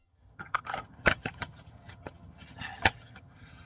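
Hands handling small plastic parts in a car's front compartment: a run of sharp clicks and taps over a steady low rumble.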